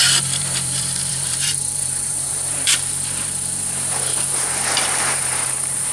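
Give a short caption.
A long-handled shovel digging into creek-bed sand.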